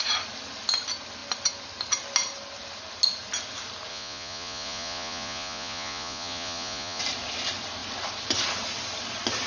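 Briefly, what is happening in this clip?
Chicken and potatoes frying in masala in an aluminium wok, sizzling steadily, while a metal slotted spoon scrapes and clinks against the pan as they are stirred.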